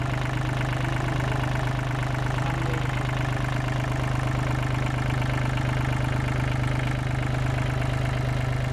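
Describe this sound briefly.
Komatsu WA20-2E wheel loader's 1,200 cc three-cylinder diesel engine (Komatsu 3D78AE-3A) idling steadily at an even speed, heard close up in the open engine compartment.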